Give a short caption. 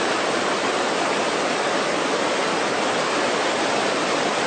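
Whitewater rapids of the Salmon River rushing steadily, a continuous even roar of churning water with no break.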